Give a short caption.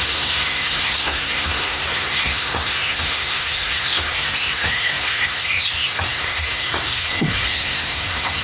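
Sliced onions sizzling and crackling in hot oil in a frying pan, with the occasional knock and scrape of a wooden spoon stirring them. The sizzle is loudest just after the onions go in and settles slowly.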